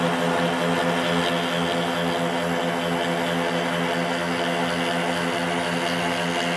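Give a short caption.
Spindle moulder running with a steady motor hum and the whir of its spinning cutter as a wooden board is fed past on the sliding carriage.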